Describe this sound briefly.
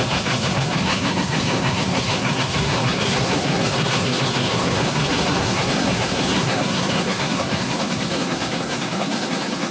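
Battery-powered Rail King toy train running on plastic track.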